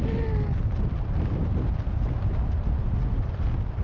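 Strong wind buffeting the microphone: a loud, unbroken low rumble with a rough hiss over it.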